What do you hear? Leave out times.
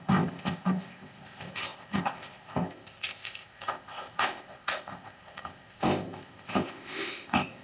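Hands-on work on a 1966 Austin Mini Moke's steel body.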